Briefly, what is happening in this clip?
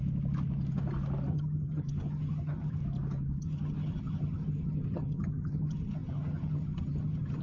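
Steady low hum of the boat's engine idling while the boat drifts, with a light irregular wash of water noise.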